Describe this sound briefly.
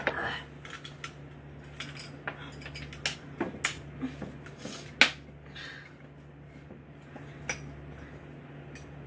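Eating utensils clicking and clinking against bowls and plates during a meal: irregular sharp taps.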